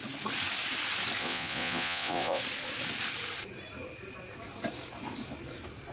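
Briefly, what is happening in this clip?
Mustard seeds, curry leaves and dried red chillies spluttering and sizzling in hot oil in an aluminium kadai. The sizzling goes on as boiled tapioca is stirred in.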